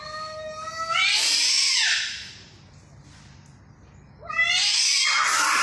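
Two domestic cats in a fight: a long, rising yowl, then a loud, harsh screech about a second in. A second loud screech follows about four and a half seconds in, as the cats lunge at each other and grapple.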